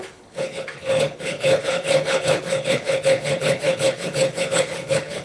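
Hand file rasping across the steel back of a folding knife blade held in a small vise, squaring off its rounded edges. The quick, even strokes begin about half a second in, with a steady ringing note under them.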